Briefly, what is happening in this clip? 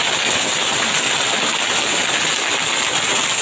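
Heavy rain pouring steadily onto a paved lane and the water pooled on it, a dense, even hiss with no break.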